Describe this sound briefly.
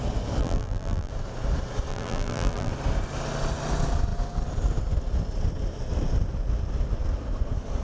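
Motorcycle on the move, with wind rushing over the microphone and the engine running underneath; the engine's pitch rises and falls a few times.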